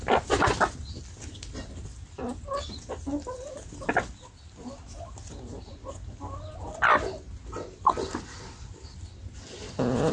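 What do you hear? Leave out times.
Domestic hens pecking at a piece of bread, with scattered sharp pecks and knocks. Between them come a few drawn-out clucking calls, and there are two bursts of them.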